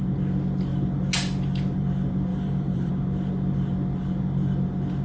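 Steady low mechanical hum, with a single sharp click about a second in.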